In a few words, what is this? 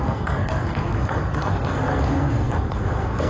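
table tennis ball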